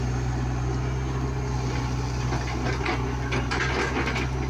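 Komatsu PC75UU mini excavator's engine running steadily, with a series of clanks and rattles of metal and gravel from about two and a half seconds in as the machine works.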